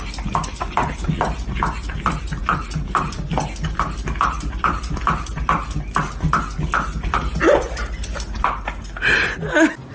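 A dog chewing a carrot: a steady run of crunches, about two or three a second.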